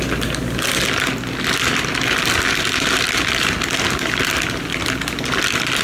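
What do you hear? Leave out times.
Clear plastic bag crinkling and rustling as it is pulled open and handled.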